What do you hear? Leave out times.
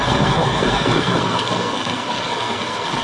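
Scuba diver breathing through a regulator underwater.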